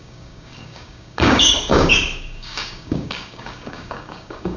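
Table tennis ball in a short rally: a few sharp pings off bat and table about one and a half seconds in. The ball then bounces away, each bounce quicker and fainter, until it comes to rest.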